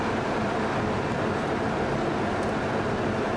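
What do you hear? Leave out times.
Steady flight-deck noise of a Boeing 707-based jet in flight: a loud, even rush of airflow with engine hum beneath.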